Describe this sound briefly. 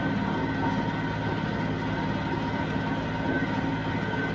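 A John Deere 5055D diesel tractor runs steadily, driving a John Deere 348 square baler. Its engine note is mixed with a steady high whine from the machinery, and a few sharp knocks stand out.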